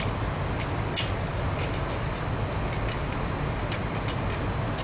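A person eating: chewing with a scattering of short, sharp clicks from mouth and chopsticks, the sharpest about a second in, over a steady low hum.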